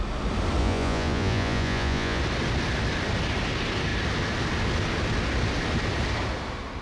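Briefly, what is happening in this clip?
N700A Shinkansen passing at about 275 km/h, a loud rush of air and wheels on rail.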